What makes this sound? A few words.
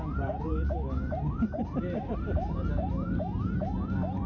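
ambulance siren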